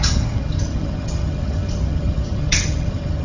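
Light plastic clicks of a small toy car being fiddled with in a toddler's hands, scattered irregularly about half a second apart, with a sharper click near the end. The toy car is broken, and the clicks come from its pieces being handled.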